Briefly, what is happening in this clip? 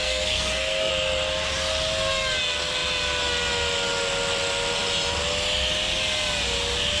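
Electric angle grinder with a hoof-trimming disc, running steadily and grinding down the horn of a cow's claw. Its motor whine dips slightly in pitch now and then as the disc is pressed into the hoof.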